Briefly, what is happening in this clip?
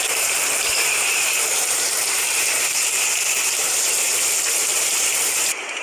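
Heavy rain falling on a swimming pool and lawn: a steady hiss of many drops.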